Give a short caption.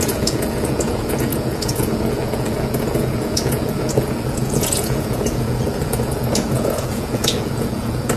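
Thin stream of water running steadily from a kitchen faucet over a bathing budgerigar and the hand holding it, splashing into a stainless-steel sink, with scattered sharp splashes.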